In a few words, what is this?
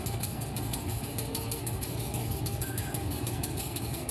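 locomotive engine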